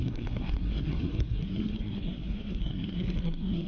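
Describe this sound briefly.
Cabin noise inside a Boeing 737-800 taxiing after landing: a steady rumble and hiss from the CFM56 engines at taxi power.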